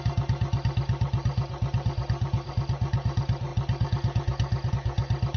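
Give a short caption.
Motorcycle engine running at a low, steady putter, its firing pulses even and fast.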